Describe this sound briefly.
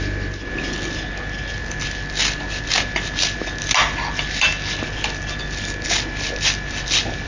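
Irregular crisp snips and clicks as bunches of fresh herbs are cut by hand over a plastic colander, with a faint steady hum behind.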